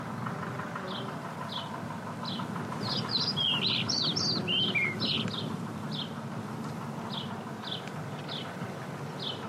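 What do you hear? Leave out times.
Small songbirds calling faintly.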